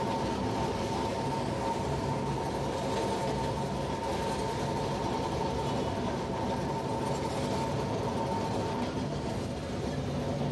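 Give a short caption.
Kolkata tram running on street rails, heard from the driver's cabin: a steady whine from its motors and gears over the rumble of wheels on track.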